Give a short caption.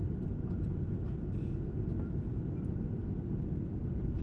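Cabin noise of a Boeing 737-700 taxiing on the ground, heard from a window seat over the wing: a steady low rumble from its CFM56-7B engines at idle.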